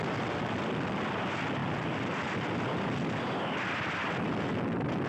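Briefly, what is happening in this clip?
Loud, steady wind noise buffeting the microphone.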